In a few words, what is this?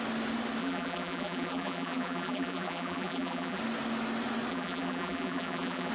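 hum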